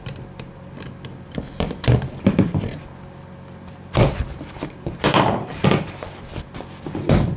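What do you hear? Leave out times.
A plastic embroidery hoop and pins being handled: irregular light clicks and knocks as pins are pulled out and dropped into a plastic pin holder and the felt is unhooped.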